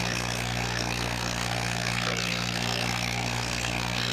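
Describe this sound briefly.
Farmtrac 45 tractor's three-cylinder diesel engine running steadily under heavy load as it drags chained harrows through ploughed soil.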